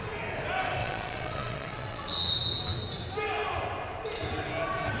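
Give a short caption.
Basketball game sounds echoing in a large gym: a ball bouncing on the hardwood court, with many short knocks, amid indistinct voices of players and spectators calling out.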